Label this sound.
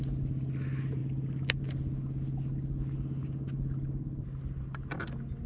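trolling motor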